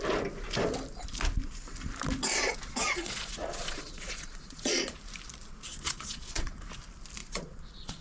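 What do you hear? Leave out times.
Scattered irregular knocks and clicks.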